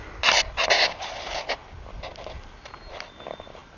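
Handling noise from a handheld camera: two brief rustling scrapes about half a second and a second in, then fainter clicks and rustles.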